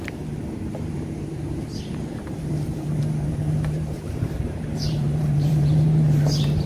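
A steady low mechanical hum that grows louder from about two and a half seconds in and cuts off suddenly near the end. A few faint, short high chirps sound over it.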